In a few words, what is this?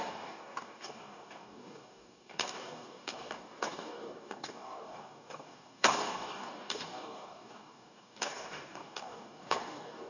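badminton racket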